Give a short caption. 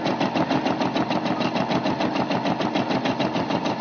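Brother SE425 embroidery machine stitching a design, its needle running in a rapid, steady, even rhythm of stitches while the hoop carries the fabric.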